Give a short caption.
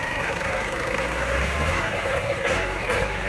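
Massey Ferguson 385 tractor's four-cylinder diesel engine working hard while it reverses a heavily loaded brick trolley.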